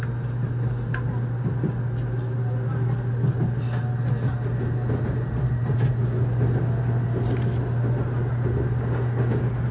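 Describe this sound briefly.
Cabin noise inside an N700S Shinkansen car as the train pulls away and gathers speed: a steady low hum and rumble of the running gear. Faint tones rise slowly in pitch, and irregular clicks and knocks come from the wheels.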